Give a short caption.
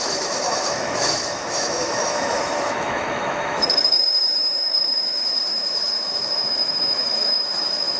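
Manual lathe cutting a square thread in steel.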